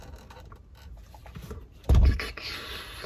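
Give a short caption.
A single heavy thump.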